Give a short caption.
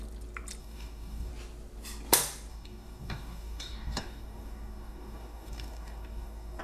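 Metal ladle scooping hot broth from a steel pot and pouring it into ramen bowls, with small clinks and drips.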